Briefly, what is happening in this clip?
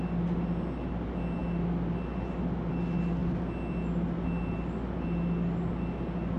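Steady hum from a stopped electric commuter train.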